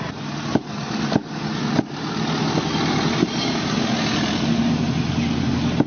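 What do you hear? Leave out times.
Cleaver cutting pumpkin on a wooden chopping board.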